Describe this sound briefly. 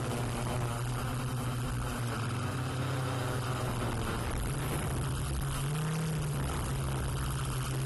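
Yuneec Q500+ quadcopter's electric motors and propellers giving a loud, steady hum while it hovers and flies.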